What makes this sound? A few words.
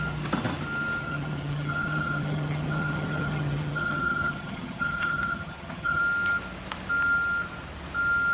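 garbage truck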